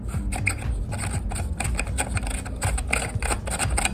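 Quick irregular light clicks and scraping as a lamp socket is twisted onto the threaded top of a metal table lamp and the lamp is handled.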